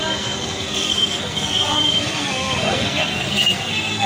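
Busy street traffic, a steady rumble of passing scooters and cars with short horn toots, the clearest near the end, under people talking nearby.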